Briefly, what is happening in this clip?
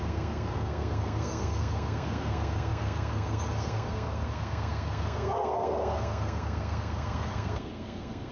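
Small birds chirping in short, high, scattered notes over a steady low rumble.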